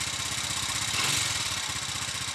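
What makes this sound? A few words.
motorcycle engine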